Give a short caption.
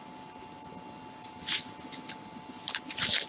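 Gloved hands handling a trading card and a hard plastic card holder: scattered light scrapes, rustles and clicks.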